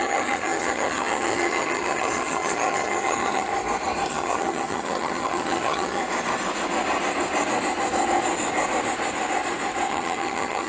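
LGB garden-scale model steam locomotive running along the track with its coaches: a steady rasping running noise.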